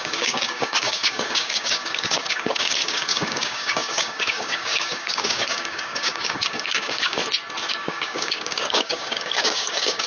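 Eating sounds: braised meat being torn apart by hand in plastic gloves and chewed, a rapid run of wet clicks and crackles, loudest near the end as a bite goes into the mouth.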